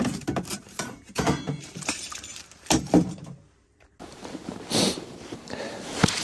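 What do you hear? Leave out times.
Objects being handled.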